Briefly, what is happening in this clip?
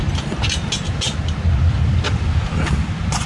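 Light metallic clicks and taps of kitchen tongs on a tile patio and a metal grill grate while picking up prickly pear fruit.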